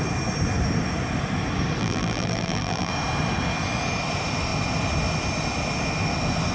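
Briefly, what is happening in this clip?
Twin jet engines of an F/A-18D Hornet running.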